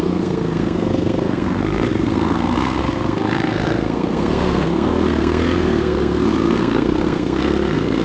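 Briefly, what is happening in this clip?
Dirt bike engines running at low trail speed, the note rising and falling with the throttle.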